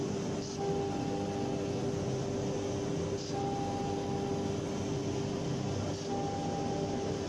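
CNC router spindle running with the bit cutting into a wood board: a steady machine tone over cutting noise, with a higher tone that comes in three times, about every two and a half to three seconds, as the bit circles the pocket.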